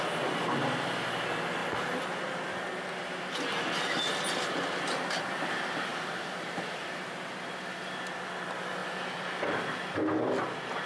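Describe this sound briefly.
Volvo EC700B LC crawler excavator working: its diesel engine runs steadily under hydraulic load as the boom raises and swings, with scattered metallic clanks and squeals.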